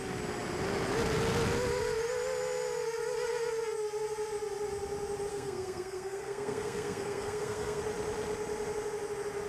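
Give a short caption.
FPV quadcopter's motors and propellers whining steadily, heard from the camera on board, the pitch wavering a little with the throttle.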